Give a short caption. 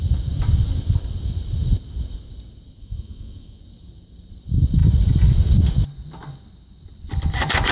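Rubber hydraulic hoses being handled and rubbing against the loader frame.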